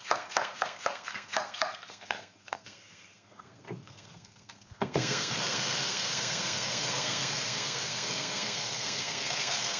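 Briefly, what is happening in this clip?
Hand-pump pressure sprayer.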